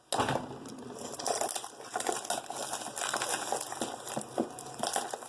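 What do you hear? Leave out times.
A small cardboard Funko Mystery Minis blind box being handled and opened, with irregular crinkling, tearing and small clicks of cardboard and the wrapper inside.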